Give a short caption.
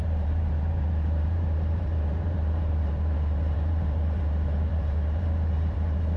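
John Deere Gator XUV 855D utility vehicle's three-cylinder diesel engine running while driving, heard from inside the cab.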